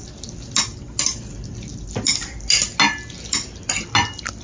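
Metal cutlery clinking and scraping against a ceramic pasta bowl as curry-coated pasta is stirred and mixed. About nine irregular sharp clinks, a few ringing briefly.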